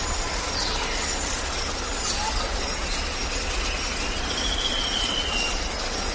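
Steady outdoor background hiss with a few faint bird calls: two short rising whistles and one longer, higher call around the middle.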